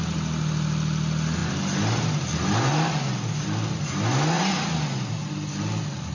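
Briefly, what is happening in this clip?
Nissan RB25DET turbocharged straight-six running just after reassembly with new cam seals. It idles steadily.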